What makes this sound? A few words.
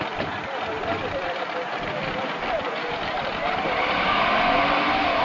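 truck engine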